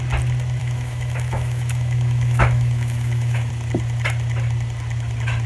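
A plastic fidget spinner being handled and spun in the hand: scattered small clicks and a faint sizzle-like whir, over a steady low hum.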